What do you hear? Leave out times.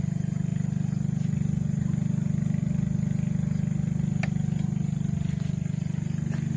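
Steady low machine hum, made of several steady tones, running unbroken throughout.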